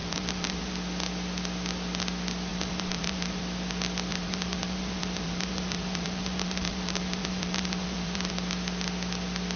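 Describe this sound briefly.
Steady hiss and electrical hum with a constant low drone and nothing else on the track: the empty soundtrack of a silent home-movie film transfer.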